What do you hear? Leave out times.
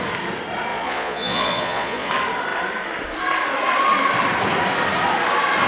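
Gymnasium crowd talking during a stoppage in play.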